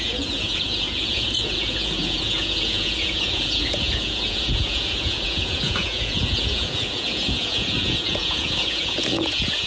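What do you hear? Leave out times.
A large flock of young white layer chickens: dense, steady chirping and clucking.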